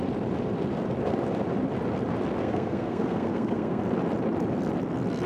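Wind buffeting the microphone in a steady, loud rush.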